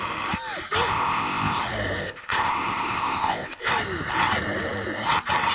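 Guttural growling and groaning in harsh bursts, broken by short pauses about every second and a half, with a louder burst near the end.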